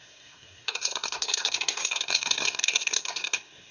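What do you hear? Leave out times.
Metal spoon stirring cornflour into milk in a glass jug to dissolve it into a slurry.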